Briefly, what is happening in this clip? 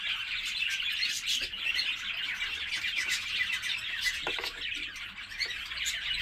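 A flock of budgerigars chattering: many warbling and chirping calls overlapping in a dense, unbroken stream. It is the kind of budgie chatter played to stimulate budgies to breed.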